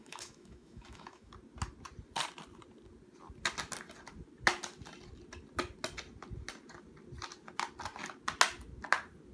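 Irregular small clicks and taps, some single and some in quick runs, over a steady low hum.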